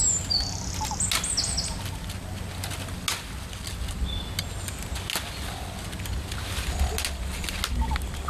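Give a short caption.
Dry brushwood twigs snapping and rustling as they are broken off by hand, a dozen or so sharp cracks at uneven intervals.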